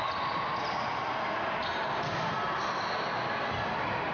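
Steady, echoing din of a volleyball game in a large gymnasium, with a couple of faint sharp hits about two seconds in.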